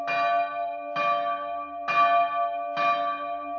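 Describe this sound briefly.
A swinging bronze church bell rung close up in its wooden belfry frame.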